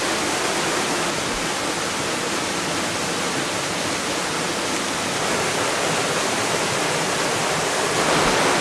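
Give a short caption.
Steady rushing of river water.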